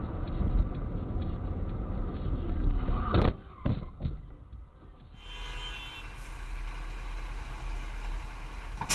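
Road noise inside a car, then a car crash: one loud sharp impact about three and a half seconds in, followed by two smaller knocks. After that, quieter traffic rumble beside a cement mixer truck, with a short sharp hiss of truck air brakes near the end.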